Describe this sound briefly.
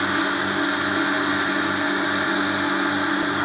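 Hot-water carpet extraction machine running, its vacuum drawing through a steel floor wand as the wand is pushed over a rug.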